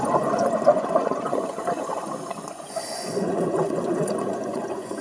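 Underwater ambience picked up by a dive camera: dense crackling and bubbling, with a brief high hiss about three seconds in.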